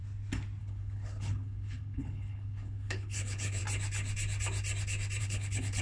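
Hand file rasping back and forth on a stem clamped in a lathe chuck, in quick short strokes, several a second, starting about three seconds in after a few faint clicks. A steady low hum runs underneath.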